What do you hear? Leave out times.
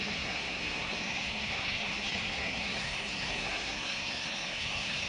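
Sawmill band saw cutting lengthwise through a log: a steady high whine of the blade in the wood over a constant low hum from the machine.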